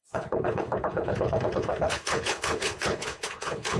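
A rapid, even run of knocks or taps, several a second, starting about a third of a second in.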